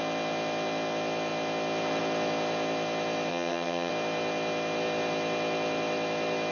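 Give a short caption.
Steady electrical hum of a CNC pen-drawing machine, a dense cluster of fixed tones that holds at one level while the pen draws.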